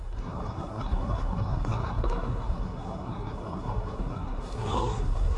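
Steady low rumble of road and engine noise inside a moving car, as a dashcam records it.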